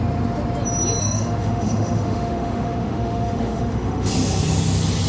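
Interior noise of a GolAZ-5225 city bus under way: the engine and drivetrain run with a low drone and a thin steady whine. The whine stops about three and a half seconds in, and a steady hiss comes in just after.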